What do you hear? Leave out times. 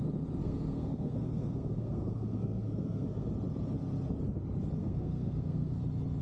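Honda CB500X's parallel-twin engine running under way at a steady cruise.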